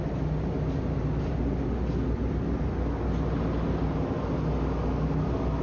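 Steady low drone of a moored car ferry's engines and machinery, with a constant hum.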